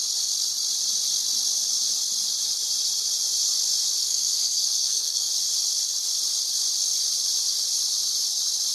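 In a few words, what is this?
cicada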